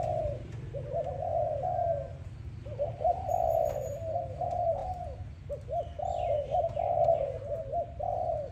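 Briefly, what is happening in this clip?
Spotted dove cooing: runs of low, rounded coos with short pauses between phrases. Faint chirps of small birds sound higher up now and then.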